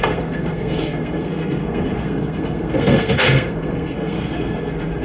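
Kitchenware knocking and clattering briefly about two and a half seconds in as things are handled on a low shelf of pots and pans, after a single click near the start.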